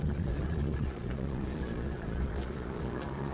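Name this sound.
vehicle engine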